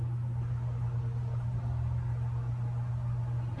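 Steady low hum inside a 1989 Oliver & Williams hydraulic elevator car at the landing. A brief thump near the end as the sliding doors start to open.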